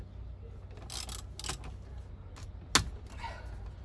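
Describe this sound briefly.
Hands and a screwdriver working in the hub of a Mercedes W210 steering wheel.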